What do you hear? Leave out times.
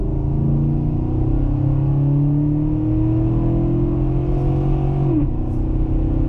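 Chevrolet Silverado 1500's 5.3-litre V8 accelerating, heard from inside the cab, with its intake sound made louder by an aftermarket Cold Air Inductions cold-air intake.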